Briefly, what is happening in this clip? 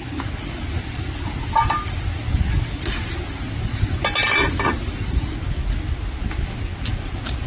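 Kitchenware clinking.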